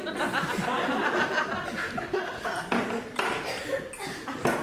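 Audience laughing, with several sharp knocks and clatters from a metal folding chair being wrestled with on stage.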